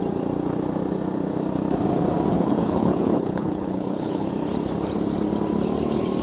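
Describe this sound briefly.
Indoor rental go-kart's engine heard from the driver's seat, running under hard throttle with its pitch climbing and falling as the driver accelerates and lifts.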